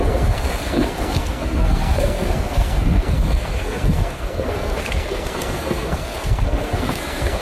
Paddle bridge
paddling under Pontoon bridge, Ireland